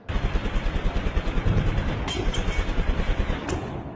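A rapid burst of automatic gunfire that starts suddenly and runs on at about ten shots a second, with a few sharper cracks standing out.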